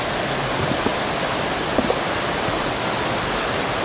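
Steady rush of a brook below the trail. Hiking-boot footsteps on the rocky dirt path sound over it, with a firmer footfall about two seconds in.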